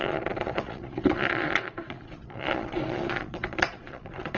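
Thin plastic lid of a takeout food container being worked off by hand: crackling and clicking plastic in several short bursts.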